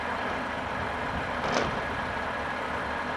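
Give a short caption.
Heavy vehicle's diesel engine running steadily at the recovery site.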